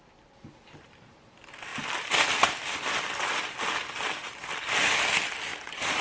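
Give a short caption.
Tissue paper crinkling and rustling as hands grab it and pull it out of a cardboard box.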